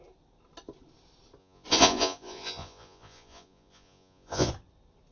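Metal snips cutting a galvanized light-gauge steel channel through a drywall opening: sharp metallic snaps and clinks, loudest in a cluster about two seconds in, with another loud clank just before the end.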